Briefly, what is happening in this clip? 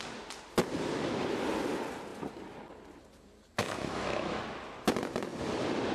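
A 500 g, 22-shot consumer fireworks cake firing.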